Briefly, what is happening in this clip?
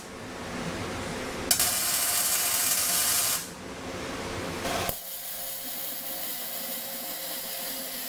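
Steel tubing being cut and MIG-welded: a string of short stretches of power-tool noise and welding crackle, each starting and stopping abruptly, with a few sharp clicks.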